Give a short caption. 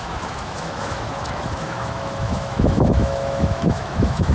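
Heavy paw thuds of a harlequin Great Dane bounding in play.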